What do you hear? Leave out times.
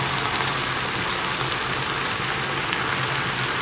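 Beef, rice, corn and asparagus sizzling on an electric hot plate: a steady hiss with light crackles.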